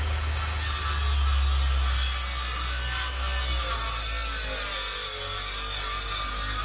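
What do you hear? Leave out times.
Handheld circular saw cutting into a wooden board in four runs, each starting with a rising whine as the blade spins up and winding down between cuts. Clicks and knocks come in the gaps as the saw and board are handled.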